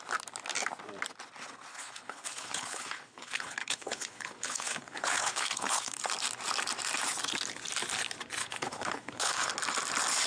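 Foil trading-card packs and cellophane wrap crinkling as a hobby box is opened and its packs are handled, with light cardboard rustles and clicks. The crinkling comes in irregular spells and is loudest about five seconds in and again near the end.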